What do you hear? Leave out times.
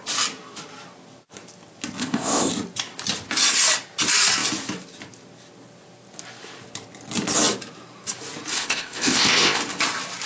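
Utility knife slicing through foam board along a steel ruler.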